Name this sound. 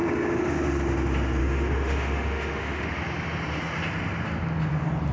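road traffic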